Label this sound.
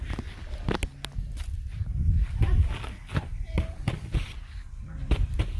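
child voice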